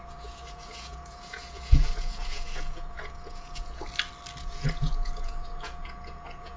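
A person chewing food with the mouth closed and rubbing a paper napkin between the fingers. There is a dull thump about one and a half seconds in and a couple of softer knocks about four and a half seconds in.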